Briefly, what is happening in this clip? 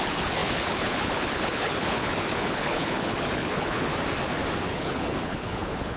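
Ocean surf washing and breaking, steady and continuous, with wind rumbling on the microphone.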